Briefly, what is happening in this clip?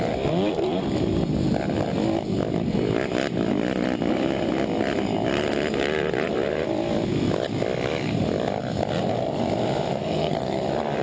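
Motocross dirt bike engine revving hard and close, heard from on board the bike. Its pitch climbs and drops again and again as the rider accelerates, shifts and backs off through the turns.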